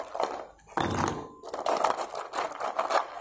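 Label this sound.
fries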